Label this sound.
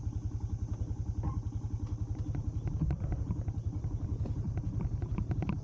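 motorcycle engine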